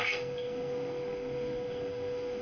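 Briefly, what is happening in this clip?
Metal dessert spoons clinking lightly as meringue is scraped from one to the other onto the tray.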